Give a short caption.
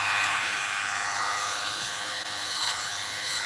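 Kenchii Flash 5 adjustable-blade dog clipper running with a steady electric buzz while it cuts through a Goldendoodle's thick, dirty coat, its pitch dipping slightly now and then under the load.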